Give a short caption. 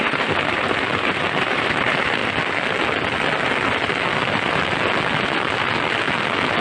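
Rain falling steadily on a flat concrete rooftop: an even patter of many small drops on the wet surface.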